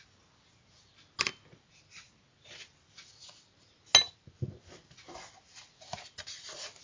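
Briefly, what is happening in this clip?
Small hand tools and a picture board being handled on a craft table.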